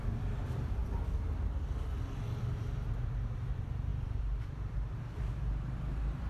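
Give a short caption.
A car engine running steadily with a low hum.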